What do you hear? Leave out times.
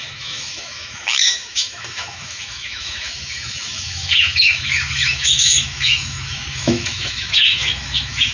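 Caged parrots in an aviary calling: scattered high chirps and sharp squawks.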